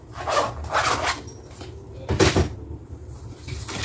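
A black fabric jewelry-tool case being closed and handled: two short rustling scrapes, then a knock about two and a half seconds in as it is put away.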